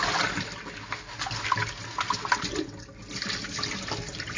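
Kitchen tap running into a plastic jug of aquarium gravel in a stainless steel sink, the water splashing and overflowing as the gravel is swirled and rinsed, with scattered small clicks from the grains. The flow dips briefly about three seconds in.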